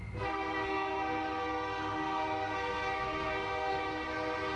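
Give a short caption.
Horn of an approaching train's diesel locomotive, sounding five long blasts one after another with short gaps between them. A low engine rumble runs underneath.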